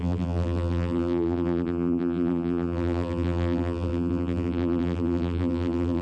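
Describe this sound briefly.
Off-road vehicle engines.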